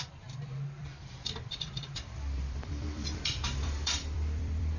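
Irregular metallic clicks and clinks of a socket tool on the cylinder-head bolts of a Suzuki Access scooter engine as they are tightened, with the sharpest click about four seconds in.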